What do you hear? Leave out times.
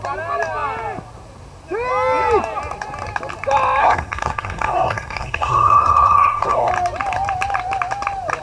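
Several voices shouting and calling out across a softball field during a play.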